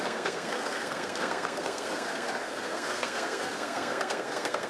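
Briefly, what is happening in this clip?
Steady rushing noise of water spray and sea along the hull of a fishing boat under way, with a few faint knocks here and there.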